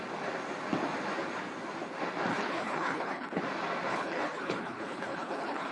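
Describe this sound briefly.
Fireworks and firecrackers going off across a city.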